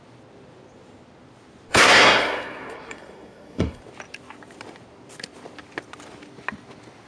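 A single 12-gauge double-barrel shotgun blast about one and a half seconds in, sharp and loud, with a tail that dies away over about a second. It is followed by a duller thud and scattered light ticks.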